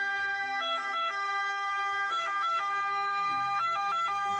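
Ambulance siren sounding continuously, a loud held tone that briefly shifts pitch every second or so.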